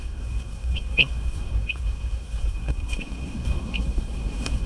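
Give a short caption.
Young chicks peeping faintly in short, scattered chirps, over a low steady hum and a few light ticks.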